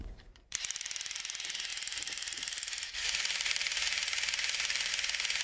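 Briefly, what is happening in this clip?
Small electric motor of a 1980s Radio Shack remote-control tank running its plastic gear train.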